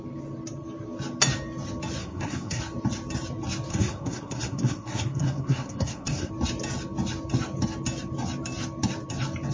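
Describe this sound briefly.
Chopsticks stirring and tossing small mushrooms in a stone-coated non-stick frying pan.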